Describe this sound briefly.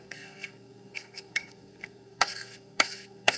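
Metal fork scraping and clinking against a bowl while scraping thick banana bread batter out into a loaf pan.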